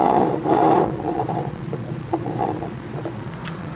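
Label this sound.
welding; walnuts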